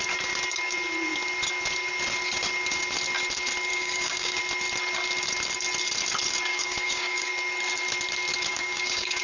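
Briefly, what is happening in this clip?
Cardboard box and clear plastic packaging tray being handled during unboxing, with scissors cutting the box open: dense, irregular crinkling, crackling and tapping. A faint steady hum runs underneath.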